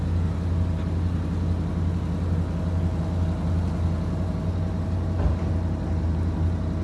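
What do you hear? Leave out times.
Heavy diesel engine idling steadily, a low even drone.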